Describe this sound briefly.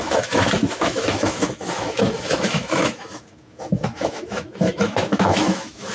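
Cardboard shipping box being opened by hand.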